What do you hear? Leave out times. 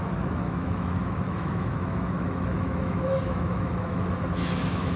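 Automatic tunnel car wash machinery heard from inside a car: a steady low hum and rumble with water and foam spraying over the car.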